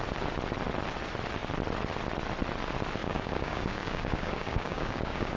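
Steady hiss with irregular faint crackling and clicks, the surface noise of an old film soundtrack, with no other sound standing out.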